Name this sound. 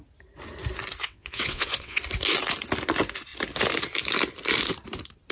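plastic bag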